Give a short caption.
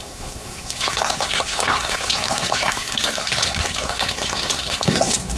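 A knife scraping scales off fresh fish on a cutting board.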